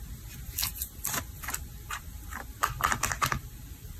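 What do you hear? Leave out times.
Glass nail polish bottle being opened by hand.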